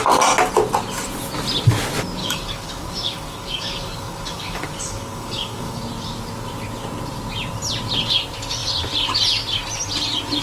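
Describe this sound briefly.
Metal parts clinking and clicking as air filter housing parts are handled and fitted on the mower's engine.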